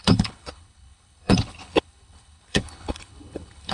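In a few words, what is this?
tool strikes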